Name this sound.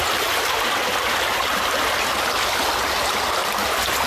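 stream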